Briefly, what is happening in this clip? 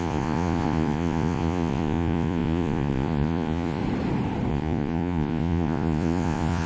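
Steady low rumble of ocean surf breaking on a rocky reef, mixed with wind buffeting the microphone.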